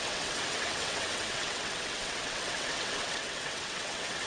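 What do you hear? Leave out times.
Rain falling steadily on trees and foliage.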